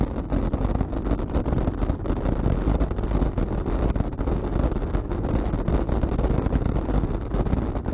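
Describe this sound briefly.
Road bike rattling and rumbling over cobblestones, heard through a handlebar-mounted camera that shakes with the constant vibration, with some wind on the microphone.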